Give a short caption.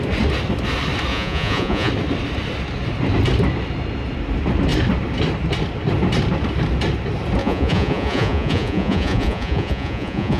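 Ride noise inside a JR Tsuyama Line diesel railcar running at speed: a steady rumble from the train, with the wheels clicking over rail joints again and again.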